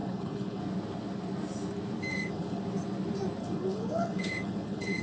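Whirlpool MagiCook microwave oven's keypad beeping as its buttons are pressed to set the cooking time: three short high beeps, the first about two seconds in and two close together near the end, over a steady low hum.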